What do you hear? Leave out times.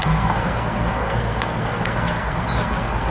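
Dog gnawing on a bone.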